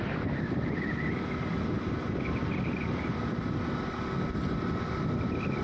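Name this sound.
wind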